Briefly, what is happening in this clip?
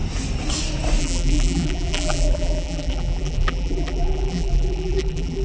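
Wiring and plastic dashboard trim being handled as a cable is fed behind a car's dash: rustling and scraping.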